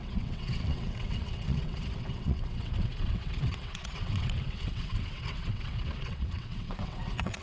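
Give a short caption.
Wind rumble buffeting the microphone of a cyclocross bike being raced, with a steady hiss over it and a few faint knocks from the bike.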